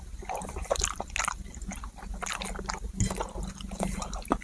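Burger being chewed close to the microphone: soft, irregular wet clicks and crunches of mouthfuls being worked.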